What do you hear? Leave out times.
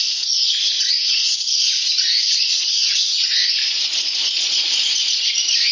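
Swiftlet call recording: a dense, continuous twittering of many high-pitched swiftlet chirps, the kind of looped lure sound played in swiftlet houses to draw the birds in to nest.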